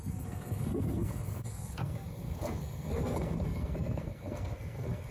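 Pickup truck with a front-mounted snow plow running steadily as the blade pushes through heavy snow, a low engine drone under the scraping hiss of snow, with a few short knocks in the first half.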